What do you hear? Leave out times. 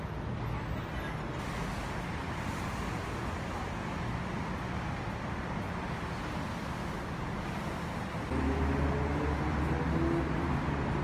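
Steady road traffic noise from busy city streets below the walkway.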